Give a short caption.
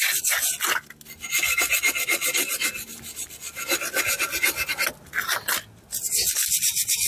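Steel wire brush scrubbing rust off a rear brake caliper bracket, cleaning the surfaces the brake pads slide on. It makes fast back-and-forth scratching strokes, with a few short pauses.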